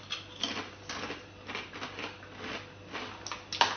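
Doritos tortilla chips being crunched and chewed: an irregular run of short, crisp crackles, several a second.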